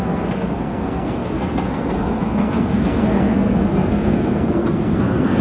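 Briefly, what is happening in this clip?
SEPTA Kawasaki subway-surface trolleys and a Market-Frankford Line subway train running through the underground station: a trolley pulls in and stands at the platform while a subway train passes on the tracks beyond the fence, a loud, continuous rail rumble.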